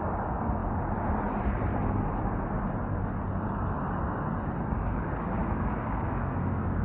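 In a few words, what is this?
ambient noise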